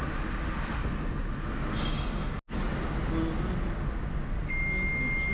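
Road rumble and wind rushing in through an open window of a moving car, loud and steady. It cuts out for an instant about two and a half seconds in, and a thin steady high tone joins near the end.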